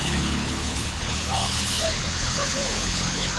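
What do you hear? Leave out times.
Road traffic noise.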